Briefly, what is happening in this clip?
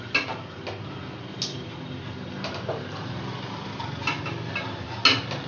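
A serving spoon scooping cooked chickpeas out of a steel kadhai into a glass bowl, with scattered knocks and taps as it strikes the pan and bowl, over a steady low hum.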